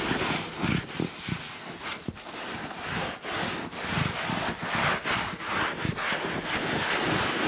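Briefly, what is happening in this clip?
Wet, soapy sponge scrubbing leather sofa upholstery, rubbing over the surface in repeated back-and-forth strokes.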